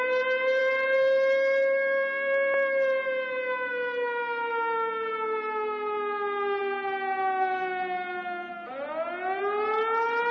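Warning siren wailing, one long wail. It rises, holds, and slowly sinks in pitch, then climbs again sharply near the end.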